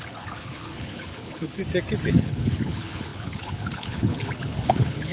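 Low, noisy rumble of wind and small waves at a muddy shoreline, with faint voices now and then, growing louder near the end.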